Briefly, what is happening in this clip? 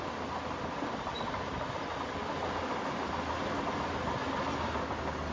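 Heavy earthmoving machinery working: diesel engines of bulldozers and dump trucks running under load with a steady mechanical rumble.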